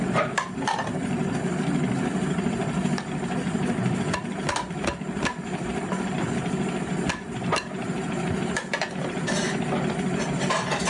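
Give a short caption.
Steady hum of an electric pedestal fan running close by, with scattered light knocks and clinks of utensils being handled and cleaned.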